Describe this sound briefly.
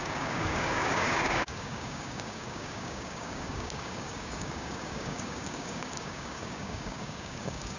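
Swedish torch (split-log fire) burning, crackling with sharp pops scattered over a steady hiss.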